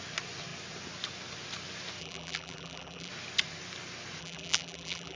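A person chewing a mouthful of raw fish wrapped in a perilla leaf with green chili: about seven scattered sharp crunchy clicks at uneven spacing, over a steady low hum.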